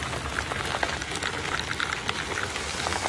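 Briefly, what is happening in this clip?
Dense, continuous wet crackling and clicking of a writhing mass of maggots, over a low rumble that cuts in and out a few times.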